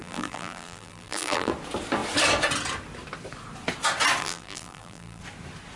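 A few short knocks and scrapes, like handling or bumping noises, over a quiet room background. The loudest comes about two and a half seconds in, and a pair follows about a second and a half later.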